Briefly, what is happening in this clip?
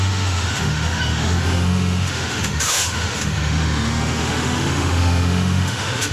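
Mack CH truck's diesel engine running under load in the cab while the truck drives, its pitch stepping down and up a few times, with a few sharp clicks or knocks and a faint high whistle that rises and falls.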